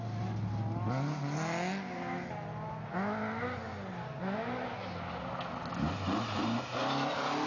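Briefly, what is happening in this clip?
Rally cars passing one after another at speed. Their engines rev up high and drop back repeatedly as they change gear and accelerate away.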